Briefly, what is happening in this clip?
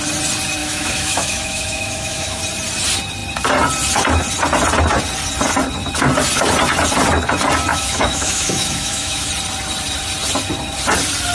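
Electric rotating cattle brush running with a faint steady motor whine, its bristles scrubbing against a cow's head.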